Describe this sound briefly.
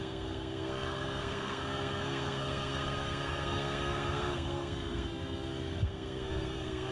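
A small vehicle's engine running steadily under way, its pitch rising and falling slightly.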